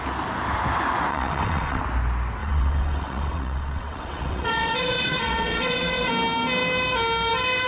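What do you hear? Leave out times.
Fire engine's diesel pulling away loudly.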